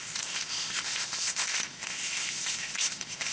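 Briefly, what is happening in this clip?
Sheets of paper and cardstock being handled and leafed through, with sharp crackles and rustles as pages are lifted and flipped.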